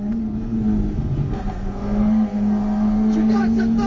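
Rally car engine heard from inside the cabin, running hard at high revs. The note drops briefly just after the start and again about a second in, then holds steady.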